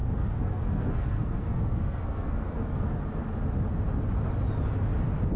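Wind buffeting the microphone of a camera mounted on the hood of a moving vehicle, over a steady low rumble of tyres and engine.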